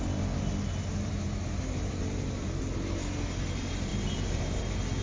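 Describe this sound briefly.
Truck engine running steadily to power the truck-mounted hydraulic crane as it hoists a transformer, a constant low hum.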